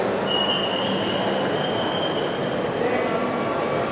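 Steady noise of a large indoor hall, with a thin high-pitched squeal that starts about half a second in and lasts about two seconds.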